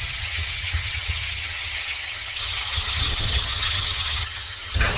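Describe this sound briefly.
Thick New York strip steaks sizzling as they sear in tallow in a hot cast-iron skillet.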